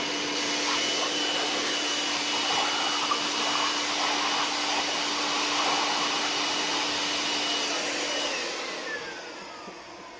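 Corded electric leaf blower running with a steady whine over the rush of air, then switched off about eight and a half seconds in, its pitch falling as the motor spins down.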